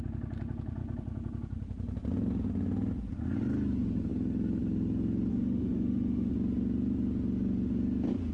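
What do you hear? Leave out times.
ATV engine running under load, its pitch rising and falling again and again as the throttle is opened and closed.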